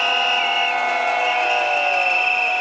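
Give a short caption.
A demonstrating crowd with whistles blown in long, trilling blasts over several steady, held tones, against a continuous crowd din.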